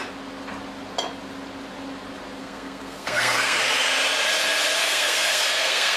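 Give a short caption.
A few light knocks.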